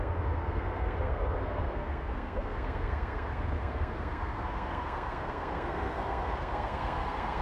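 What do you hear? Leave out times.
Boeing 737 MAX 9's CFM LEAP-1B turbofan engines at takeoff thrust.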